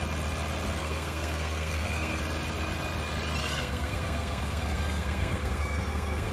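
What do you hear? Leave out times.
Fiat 640 tractor's diesel engine running hard under a heavy load, pulling an overloaded sugarcane trailer.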